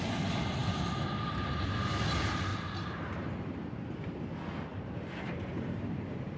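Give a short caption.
Long freight train of container-carrying flatcars rolling past at a level crossing: a steady rumble with clicking and clacking from the wheels on the rails.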